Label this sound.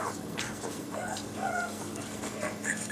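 puppy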